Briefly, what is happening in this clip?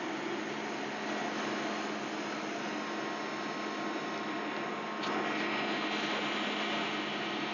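Small fan motor of a Breville PolyScience handheld smoking gun running with a steady whir, blowing smoke through its hose into a cling-film-covered tray.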